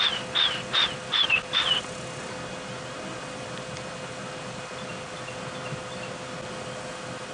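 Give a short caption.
Stierling's wren-warbler calling.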